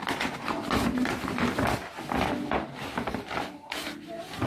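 Sheets of paper rustling and crinkling as they are handled and leafed through, in a string of irregular crackles.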